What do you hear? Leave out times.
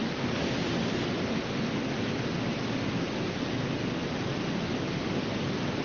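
An 82-foot waterfall plunging into a rock-walled pool.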